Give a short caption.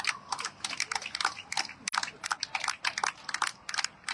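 Scattered applause from a small ringside crowd.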